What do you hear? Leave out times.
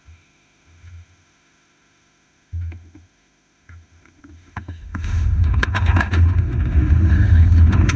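Bike-mounted GoPro Hero 2 jostled on a road bike's seat post.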